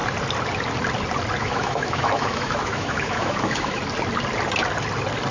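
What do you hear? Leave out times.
Shallow stream water trickling over rocks.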